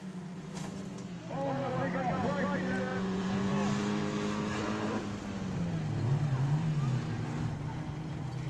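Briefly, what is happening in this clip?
Modstox stock car engines running as the cars lap a dirt oval, the engine note rising and falling as they go round.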